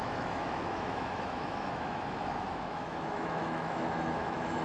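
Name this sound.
jet engine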